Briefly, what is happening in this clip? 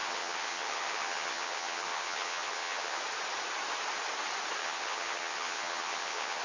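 Waterfall: water pouring and splashing in a steady, even rush with no change in level.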